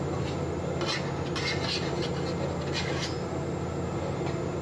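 Beaten eggs and milk cooking in a covered pan: a steady low hiss with a few faint crackles.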